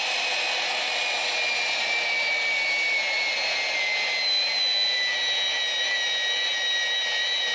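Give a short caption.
Electric drill turning a tube roller (tube expander) inside a boiler tube, rolling the tube end tight into the steel tube sheet.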